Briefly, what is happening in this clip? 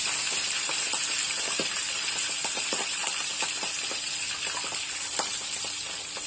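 Hot oil sizzling steadily in a wok as milkfish are deep-fried.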